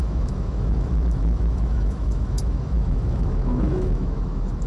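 Loud, steady low rumbling noise, with a faint click about two and a half seconds in.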